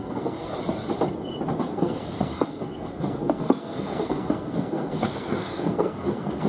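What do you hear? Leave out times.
LMS Ivatt 2-6-2 tank engine 41312 hauling its train, heard from close behind the locomotive: wheels clattering and knocking over the rails.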